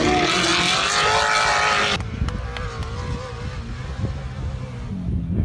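Off-road trophy truck engine at high revs as the truck races past over dirt, its pitch rising and wavering with the throttle. It cuts off abruptly about two seconds in. After that comes a quieter stretch, and then the engine is heard again, growing louder as the truck approaches near the end.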